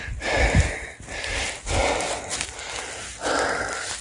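Heavy breathing of a person on foot, in and out about once a second.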